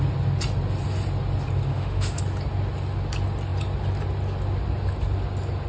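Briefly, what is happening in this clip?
People eating curry and rice by hand, with scattered small smacks and clicks of chewing, over a steady low hum.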